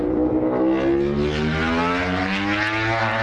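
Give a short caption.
KTM RC16 MotoGP bike's V4 engine at racing speed, its pitch climbing and dropping again and again as the bike accelerates and slows.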